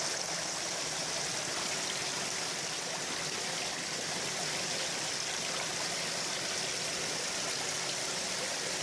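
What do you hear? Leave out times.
Steady rush of churning, aerated koi pond water, the surface foaming and bubbling, with a faint steady hum underneath.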